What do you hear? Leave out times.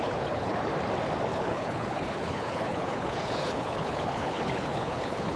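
Kaveri River rushing over rocky rapids: a steady, even rush of water.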